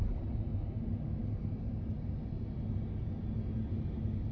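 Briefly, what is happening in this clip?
Airbus A350-900's Rolls-Royce Trent XWB-84 turbofan engines at takeoff power, heard from a cabin window seat near the wing.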